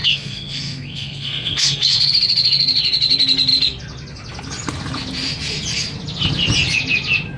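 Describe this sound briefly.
Grey-cheeked bulbul (cucak jenggot) calling: loud, sharp repeated notes and chattering runs.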